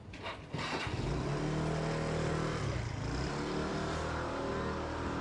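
A motor vehicle engine running loud and close, coming in suddenly about a second in, its pitch rising and falling as it revs.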